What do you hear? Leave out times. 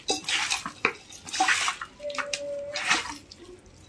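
Wet squelching of a hand kneading raw chicken pieces with masala paste and fresh herbs in a steel pot, in irregular strokes with a few light clicks. This is the marinade being pressed into the meat.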